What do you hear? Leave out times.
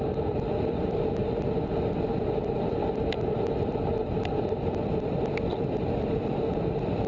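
Steady rush of wind on the microphone and tyre noise from a road bike riding along paved road.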